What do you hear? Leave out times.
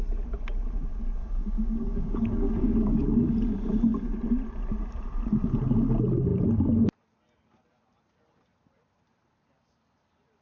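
Water sloshing and splashing against a waterproof action camera at the surface, with sharp clicks of droplets and ripples hitting the housing. After a short quiet dip the camera goes under, and the sound becomes a dense, muffled underwater rumble with bubbling from the diver's scuba exhaust.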